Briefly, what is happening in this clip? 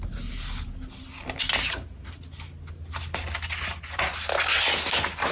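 Paper pages of a colouring book being turned one after another: irregular rustling swishes of paper, with hands sliding over the pages to smooth them flat.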